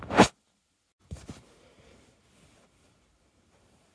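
Handling noise. A loud, harsh rustle in the first half second, then a fainter rustle about a second later, as the camera is shifted close over the knitted sweater.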